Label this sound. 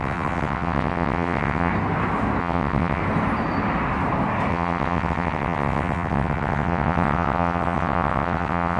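traffic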